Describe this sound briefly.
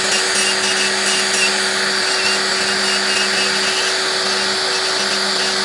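Handheld electric nail drill running at a steady speed with a constant hum, its bit grinding old gel off a fingernail in short repeated passes for a fill-in removal.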